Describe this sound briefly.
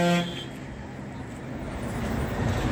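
Road-vehicle horns honking repeatedly in traffic.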